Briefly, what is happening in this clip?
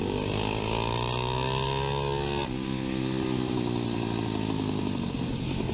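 Onboard sound of a stock 140cc pit bike's single-cylinder four-stroke engine at race pace, its pitch climbing and falling again and again as the rider shifts and rolls off for corners, with brief sharp drops in the revs several times.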